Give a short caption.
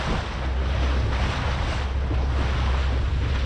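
Small open fishing boat running at speed: the steady low drone of its motor under water rushing past the hull, with wind buffeting the microphone.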